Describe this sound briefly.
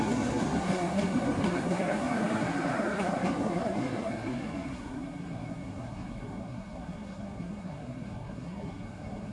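JR 103 series electric train passing over a level crossing.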